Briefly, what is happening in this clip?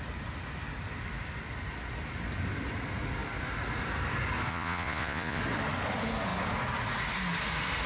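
A road vehicle passing.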